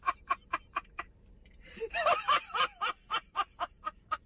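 A man laughing hard in rapid, even pulses, about seven a second, with a louder, longer burst near the middle.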